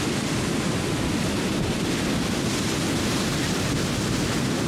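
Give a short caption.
Pacific Ocean surf breaking and washing up a sandy beach, a steady, even wash of wave noise.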